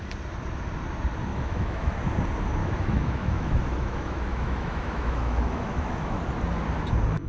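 Steady wind buffeting the microphone with tyre and road rumble from a moving electric unicycle, swelling a little in the middle; the upper hiss drops out abruptly near the end.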